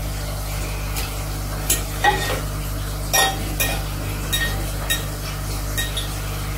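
A metal fork clinking and scraping against a ceramic plate while picking up spaghetti: about seven light clinks over a few seconds, the loudest near two and a half and three and a half seconds in.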